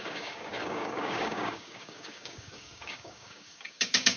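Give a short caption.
Oxy-acetylene torch flame hissing against a steel bar.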